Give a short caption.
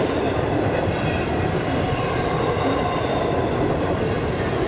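Double-stack container well cars of an intermodal freight train rolling past, a loud, steady rumble and rattle of steel wheels on the rails.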